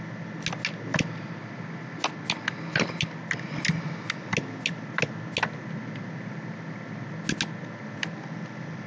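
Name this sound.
computer mouse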